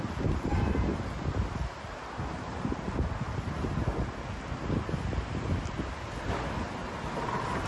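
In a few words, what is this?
wind noise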